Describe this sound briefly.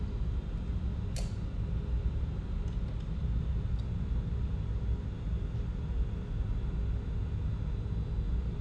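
Boyar Schultz H612 surface grinder running: a steady hum with a low rumble from its 1 hp three-phase spindle motor. A few sharp clicks and knocks come through it.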